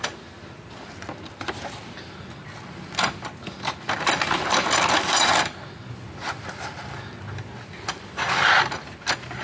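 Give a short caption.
Handling noise from a cardboard box of welding electrodes in plastic wrap: rustling and scraping as it is picked up and opened, with steel rods clinking as they slide out.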